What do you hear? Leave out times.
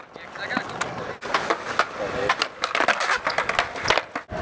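Skateboard rolling on smooth concrete, with many sharp pops of the tail and slaps of the deck and wheels landing as flatground flip tricks are done one after another.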